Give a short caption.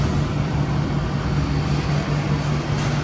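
Steady low mechanical hum with a faint hiss behind it, the background drone of workshop machinery.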